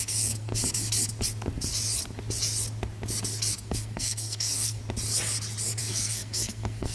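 Marker pen writing a word on a flip-chart pad, a faint run of short scratchy strokes with brief pauses between them, over a low steady hum.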